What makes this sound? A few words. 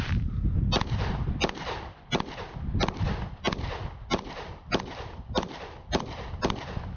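pistol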